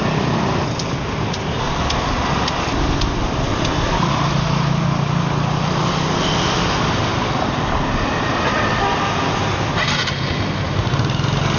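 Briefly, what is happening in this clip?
Street traffic noise: a steady hum of passing vehicles, with scattered light clicks.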